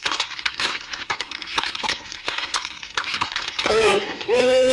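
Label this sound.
donkey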